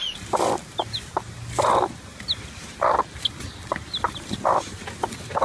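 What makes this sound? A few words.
chicken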